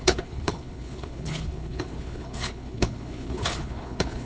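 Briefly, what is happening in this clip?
Sharp knocks and clacks of a chimney-cake spit, a wooden roller on a metal rod, against a stainless-steel tray as the dough is rolled in sugar.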